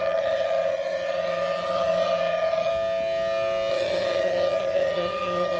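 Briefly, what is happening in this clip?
Federal Signal Thunderbolt 1003 siren, driven by its 4M blower, sounding a steady full-alert tone: a two-note chord from its 5/6 port ratio. The level swells and dips slightly as the rotating horn sweeps around.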